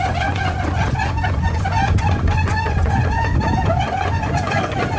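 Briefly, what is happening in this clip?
Hitachi 20U mini excavator's diesel engine running steadily as the machine travels on its tracks, with a wavering whine over it and scattered clanks.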